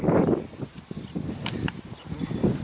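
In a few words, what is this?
horse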